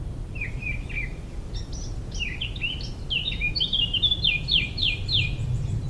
Čadrg, Tolmin, Slovenia - Near source of river Tolminka
Birds and cow bell in the distance.
Lom Uši Pro. MixPre II
Slovenija, 9 July 2022, 09:46